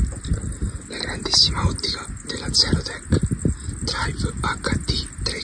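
Low, whispered speech in short broken bursts, with a low rumble underneath.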